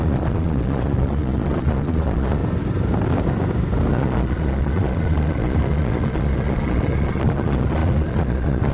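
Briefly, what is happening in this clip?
Motorcycle engine running at steady road speed, mixed with wind rushing over the handlebar-mounted microphone.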